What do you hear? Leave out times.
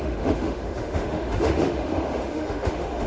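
Passenger coaches of a diesel-hauled train rolling past at speed. Their wheels clatter over the rails in a repeated clickety-clack over a steady rumble.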